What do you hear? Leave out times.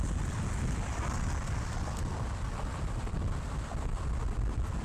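Steady wind buffeting the microphone over the low rumble of a car driving at road speed.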